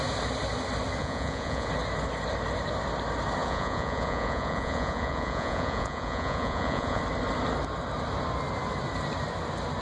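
CSX and Union Pacific diesel-electric freight locomotives running at low throttle, a steady engine sound with a faint high whine over it.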